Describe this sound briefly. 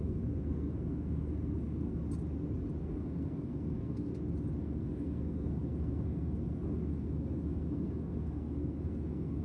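Steady low rumble of a Boeing 737-700's CFM56 jet engines and the airflow, heard inside the cabin during the climb after takeoff.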